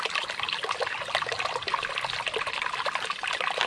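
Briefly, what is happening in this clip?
Shallow rocky stream trickling over stones, a steady sound of running water.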